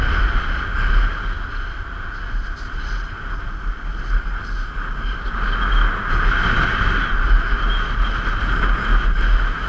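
Steady hiss of skis or a snowboard sliding over groomed snow during a run, with low wind rumble on the camera microphone.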